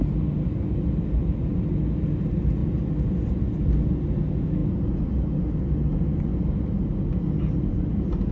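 Steady low rumble and hum of an airliner cabin while taxiing after landing: the jet engines at idle and the wheels rolling along the taxiway.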